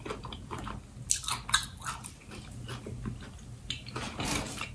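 Close-up chewing of a mouthful of fried chicken pot pie egg roll, with irregular soft crunches.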